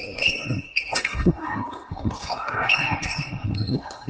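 Badminton doubles rally: rackets sharply striking the shuttlecock several times, with court shoes squeaking on the hall floor and thudding footfalls as the players move.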